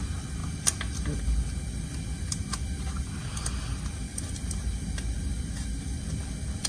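Scattered light clicks and taps from hands handling a motorcycle license plate and its LED plate light at the rear fender, the sharpest about half a second in, over a low steady rumble.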